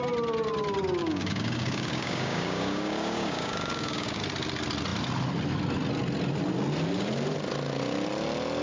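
Several demolition derby pickup trucks' engines revving up and dropping back as the trucks accelerate and back up to ram each other. A long whining tone slides down in pitch over the first second and a half.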